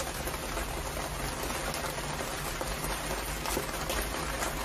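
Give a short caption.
Rain pattering steadily on the clear plastic cover of a balcony railing succulent house: a dense, even spatter of drops that breaks off for an instant a few times.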